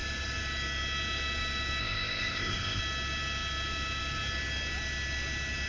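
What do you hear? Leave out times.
Helicopter in flight heard from inside the cabin: the turbine and rotor make a steady drone with several high, constant whining tones over it.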